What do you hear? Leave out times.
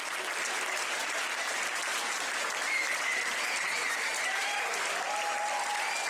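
Audience applauding steadily after a dance.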